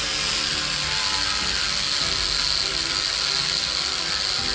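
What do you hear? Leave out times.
Handheld electric angle grinder running under load as its disc sands wooden wall planks, a steady high whine over gritty noise.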